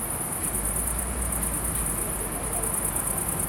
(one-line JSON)
{"title": "Poznan, balcony - rarefied night air", "date": "2014-08-10 00:33:00", "description": "alarm going on and off and echoing off the vast apartment buildings around. conversation and laughs of a juvenile group among the trees. a carpet of crickets on a field in front of me. not too much traffic, sounds spreads effectively and repeats with a nice short delay. summer night - at it's peak.", "latitude": "52.46", "longitude": "16.90", "timezone": "Europe/Warsaw"}